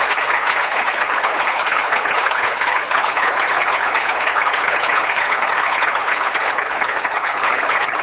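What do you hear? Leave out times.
Audience applauding: a few scattered claps.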